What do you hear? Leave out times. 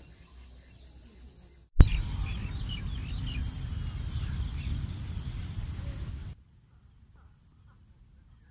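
Masala curry sizzling in a kadai as a spoon stirs and scrapes it, with scattered clicks.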